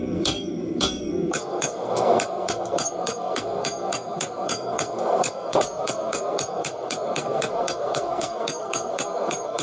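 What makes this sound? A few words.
hammer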